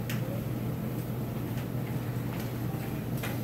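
Steady low room hum with a few faint, irregularly spaced clicks.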